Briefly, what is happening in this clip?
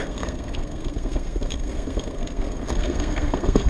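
An off-road vehicle crawling slowly along a rough dirt trail: a steady low engine hum with scattered rattles and knocks from the vehicle going over uneven ground.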